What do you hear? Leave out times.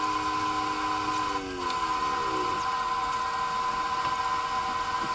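Steady electric motor hum from a running household appliance, made of several fixed tones.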